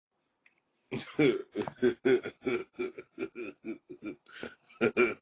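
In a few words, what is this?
laughter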